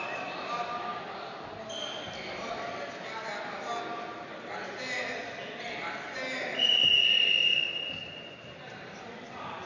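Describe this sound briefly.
Echoing chatter of many voices in a large gymnasium, with an occasional thud and three high steady whistle blasts from a referee's whistle.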